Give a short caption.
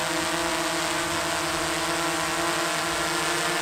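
Multirotor drone hovering: the brushless motors and propellers give a steady hum of several pitches at once, which wavers now and then as the motors speed up and slow down to hold position.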